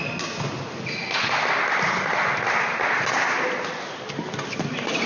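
Badminton rally: a few sharp cracks of racket strings hitting the shuttlecock, a second or more apart, with a stretch of applause in the middle.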